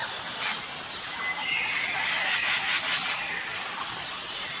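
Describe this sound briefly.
Outdoor nature ambience: birds chirping and trilling over a steady high-pitched insect drone.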